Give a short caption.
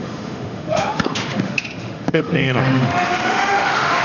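Tennis match sounds.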